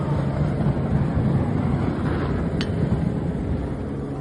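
Steady rushing noise of wind buffeting a phone's microphone outdoors, over a faint low hum, with one short click about three seconds in.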